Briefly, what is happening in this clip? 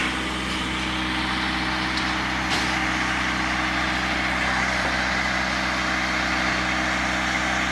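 Morgan sawmill machinery running with a steady, constant-pitched hum.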